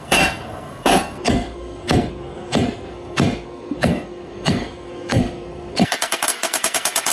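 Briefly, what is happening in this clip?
Hand hammer striking a hot Damascus san-mai knife billet on the anvil as the tang is set down and drawn out.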